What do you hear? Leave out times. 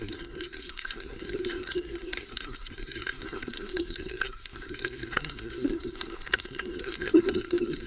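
Underwater water noise picked up by a submerged action camera.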